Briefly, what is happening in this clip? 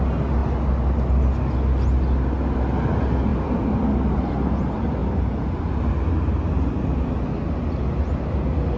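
Nihon Chorikiki MX40 high-speed mixer running empty. After a couple of knocks.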